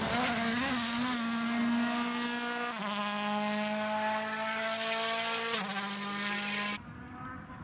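Turbocharged four-cylinder rally car engine held at high revs at full throttle, its pitch stepping abruptly twice. The engine sound cuts off sharply near the end, leaving quieter open-air background.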